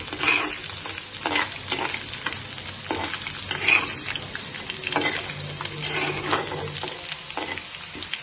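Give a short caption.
Tempering frying in hot oil in an earthenware clay pot: dried red chillies, seeds and fresh curry leaves sizzling with a steady hiss and many sharp crackles, while a spatula stirs and scrapes against the pot.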